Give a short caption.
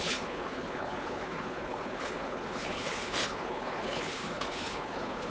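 Paintbrush strokes spreading RedGard liquid waterproofing membrane over a floor seam.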